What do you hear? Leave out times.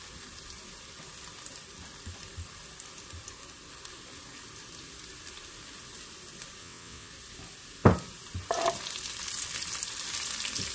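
Minced garlic sizzling in oil in a nonstick pan, with a plastic spatula scraping and tapping as it is stirred.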